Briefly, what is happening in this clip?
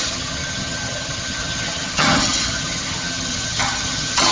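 Kitchenware knocking and clattering: several sharp knocks of pots, pans or utensils.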